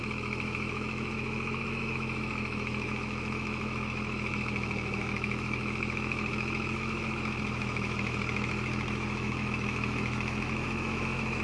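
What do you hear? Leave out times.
Deutz-Fahr Agrolux 50 4WD tractor's diesel engine running steadily under load as it works through deep paddy-field mud with a rotavator, with a steady high whine over the engine note.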